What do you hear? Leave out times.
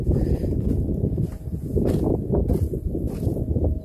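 Wind buffeting the phone's microphone with rustling and handling noise as the camera is carried, fading out.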